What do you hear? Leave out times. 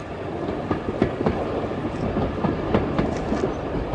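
Railway carriage heard from inside the compartment: a steady rumble of the moving train with frequent clicks of the wheels over the rail joints.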